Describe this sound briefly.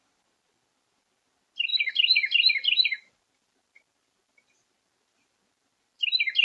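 A songbird singing.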